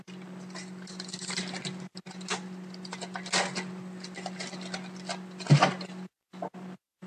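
Trading cards and a foil pack wrapper handled and rustled by hand, making quick clicks and crinkles, with a louder knock about five and a half seconds in. A steady low hum runs underneath.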